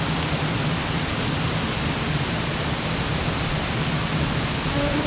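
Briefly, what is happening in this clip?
Night ambience of chirring grasshoppers over camera microphone hiss.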